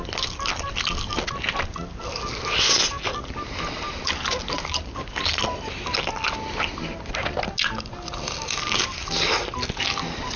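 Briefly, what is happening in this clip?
Close-miked biting and chewing of a homemade giant fried chicken nugget made of ground chicken breast, its crisp breaded coating crunching in many sharp, irregular crackles.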